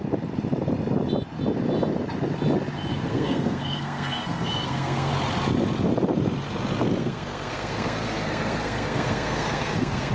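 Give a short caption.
Dump truck engines running under load.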